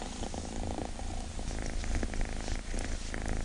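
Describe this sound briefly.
A kitten purring steadily.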